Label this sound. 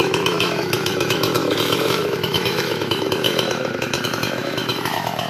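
chainsaw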